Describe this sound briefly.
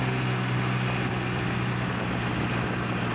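Snowmobile engine running steadily while riding, heard from the driver's seat.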